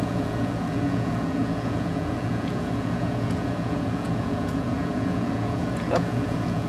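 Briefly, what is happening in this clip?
Steady low machine hum with several even tones, the sound of a running motor or fan.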